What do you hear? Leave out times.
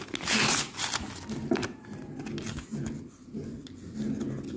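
Paper-and-plastic packaging of a microSD card being torn open by hand: crinkling and tearing, with several sharp snaps and clicks.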